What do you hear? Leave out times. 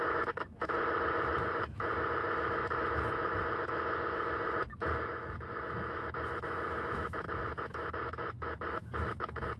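Scanner radio hiss: loud static with the squelch open, cutting out briefly again and again.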